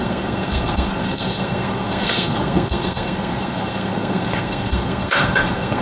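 Cat's paws and claws tapping and scratching at a projection screen: a few light clicks and short scratchy rustles, with the sharpest click about four and a half seconds in.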